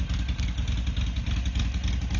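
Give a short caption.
2013 Harley-Davidson Iron 883's air-cooled 883cc V-twin with a D&D aftermarket exhaust, running at idle.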